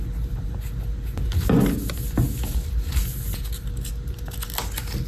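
Cleaning wipe rubbing across the glass cover screen of a Galaxy Z Fold 6 in soft, faint strokes, with a short knock from handling the phone about one and a half seconds in and a small click near the end.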